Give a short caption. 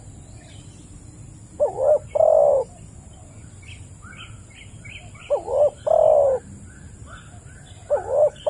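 Dove cooing.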